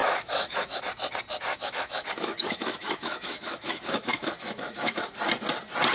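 Hand scraper scraping loose old paint off a yacht's gel-coated fibreglass hull in rapid short rasping strokes, several a second.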